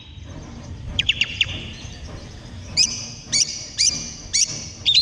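Long-tailed shrike (cendet) singing: a few sharp, slurred notes, then four loud notes about half a second apart. Near the end it breaks into a fast chatter, a mimicked lovebird chatter.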